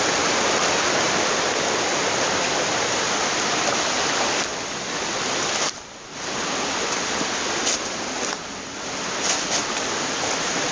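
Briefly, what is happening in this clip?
Creek rapids rushing steadily over boulders, a dense, loud wash of white water.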